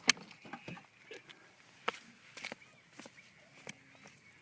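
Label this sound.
knock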